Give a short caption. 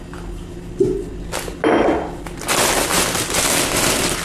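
Plastic granola bag crinkling as it is handled.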